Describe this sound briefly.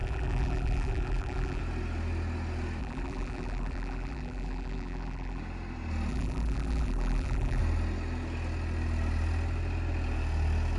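Eicher tractor's diesel engine running under load as the tractor churns through deep paddy-field mud.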